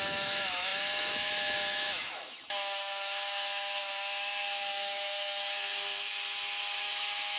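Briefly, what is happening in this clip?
Electric power saw cutting a wooden chair leg out of a board, its motor running with a steady whine.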